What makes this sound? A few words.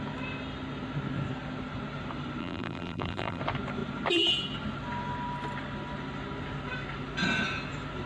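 vehicle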